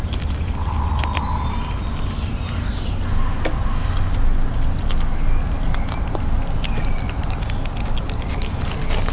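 Gray squirrel close to the microphone cracking and gnawing peanut shells and scrabbling on the wooden surface: scattered small sharp clicks and crackles, busier from about three seconds in, over a steady low rumble.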